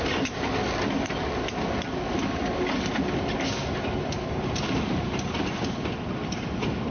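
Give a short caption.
Passenger train rolling past, its steel wheels clicking steadily over the rail joints in a continuous clickety-clack.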